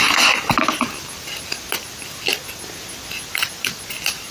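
Light handling sounds of a folded paper slip being picked up and handled: a short rustle at the start, then scattered single clicks and ticks, several close together near the end.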